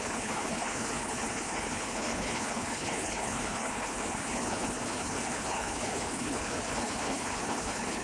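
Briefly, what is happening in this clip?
Tractor-PTO-driven chaff cutter running steadily together with the tractor's engine, chopping green fodder as it is fed in.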